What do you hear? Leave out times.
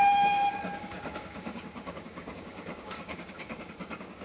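Steam train moving away, its rhythmic chuffing and wheel clatter fading steadily.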